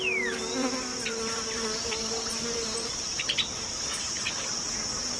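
Steady, high-pitched insect chorus drone, with a falling bird whistle just after the start and another at the end, and two short clicks a little past the middle.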